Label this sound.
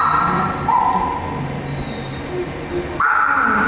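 dog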